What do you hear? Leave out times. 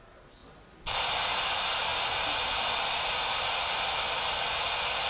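Wideband FM static from an RTL-SDR receiver tuned between stations, with the squelch opened.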